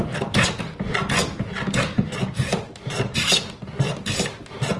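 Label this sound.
hand plane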